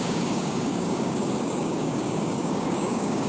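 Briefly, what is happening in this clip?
Strong sea waves breaking on a beach: a steady rush of surf that swells louder a few times as bigger waves break.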